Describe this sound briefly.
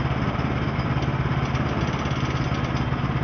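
Woodland Mills HM122 portable bandsaw mill running, its small gasoline engine driving the band blade steadily as the saw head is pushed along a log.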